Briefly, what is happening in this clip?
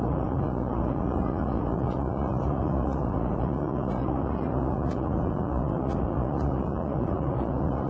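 Steady, low drone of an airliner cabin in flight: engine and airflow noise, even and unbroken.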